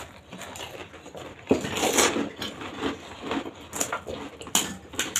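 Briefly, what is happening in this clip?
Stainless steel bowls, plates and spoons clinking, with the crisp cracks of hollow fried puris being broken open by hand.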